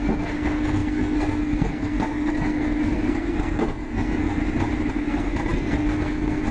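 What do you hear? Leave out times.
English Electric 12CSVT V12 diesel engine of Class 37 locomotive 37175 idling steadily just after a cold start, with a steady low hum.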